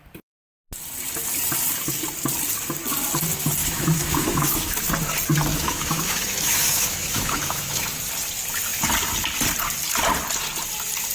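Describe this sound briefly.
Ice cubes clinking and clattering in a plastic basin as a hand rummages through fish packed in ice.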